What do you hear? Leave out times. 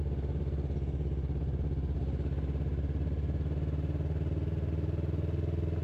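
Sport motorcycle's engine running at low, steady revs while the bike is ridden slowly.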